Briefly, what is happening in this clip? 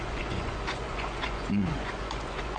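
Chopsticks clicking and scraping against a ceramic rice bowl in a string of irregular small clicks while someone eats.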